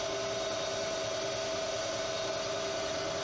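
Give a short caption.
Vertical milling machine's spindle and motor running at a steady speed: an even hum with two steady tones.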